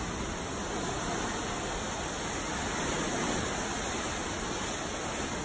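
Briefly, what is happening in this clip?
Ocean waves: a steady rush of water with slow, gentle swells in loudness.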